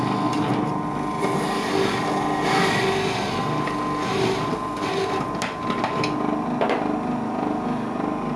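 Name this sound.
juicer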